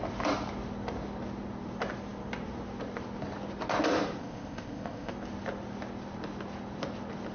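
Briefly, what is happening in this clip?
Irregular small clicks and taps of a screwdriver and screws being worked into the plastic tank side panels.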